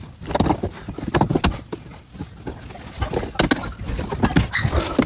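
Hands working a car's plastic pillar trim and rubber door seal back into place: scattered light clicks, taps and knocks at an uneven pace, with a few sharper snaps near the middle.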